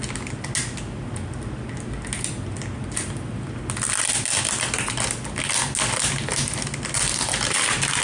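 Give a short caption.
Crinkling and rustling of a small Pokémon booster pack's wrapper being handled and torn open, with scattered light clicks.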